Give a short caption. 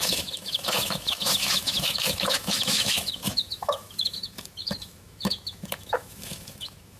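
Japanese bantam (Chabo) chicks peeping in quick runs of short, high chirps, with rustling and scratching in the straw.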